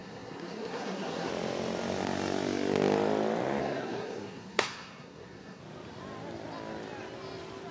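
A motor vehicle passes close by, its engine sound swelling and then dropping in pitch as it goes past. Just after it, a single sharp bang.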